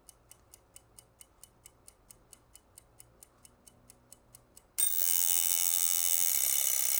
Sound effects > Objects / House appliances
CLOCKMech-Blue Snowball Microphone, CU Cooking Timer Wind Up, Tick, Ring Nicholas Judy TDC
A cooking timer winding up, ticking and ringing.